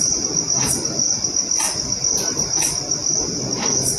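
A metal spoon stirring pieces of mutton in a yogurt-and-spice marinade in a ceramic bowl, giving soft scrapes and squelches every half second or so. Under it runs a continuous high-pitched tone.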